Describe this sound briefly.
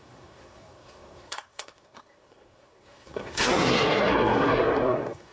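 A few faint clicks.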